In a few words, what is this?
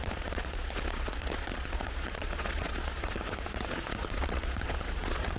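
rain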